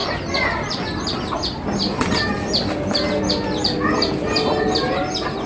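A flock of hens clucking and murmuring as they forage, with a louder call at the start and another just before the end. Over them runs a rapid series of short, high, falling chirps, about four or five a second.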